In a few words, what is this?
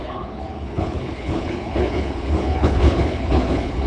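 train doors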